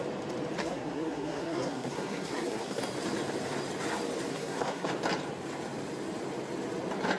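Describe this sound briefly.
Siemens NF8 Combino tram running along the track, a steady rolling noise with a few sharp clicks of wheels over rail joints.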